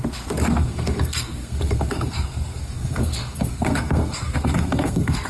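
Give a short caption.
Pet hedgehog moving about a plastic enclosure floor: faint, irregular tapping and clicking of its feet and claws on the plastic.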